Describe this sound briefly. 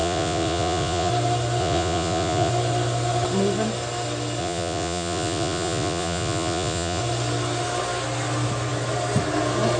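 Electric jet pump on a pressure tank switched on: the motor starts abruptly a moment in and runs with a steady hum.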